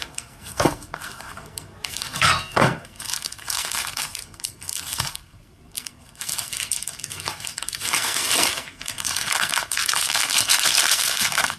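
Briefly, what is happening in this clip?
Plastic chocolate-bar and biscuit-packet wrappers crinkling as they are handled and set down, in several long stretches.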